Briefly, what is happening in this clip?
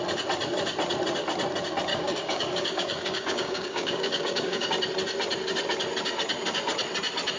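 Live steam mill engine with a 3-inch bore and 4-inch stroke running on steam. Its exhaust chuffs in a fast, even rhythm over a steady hiss.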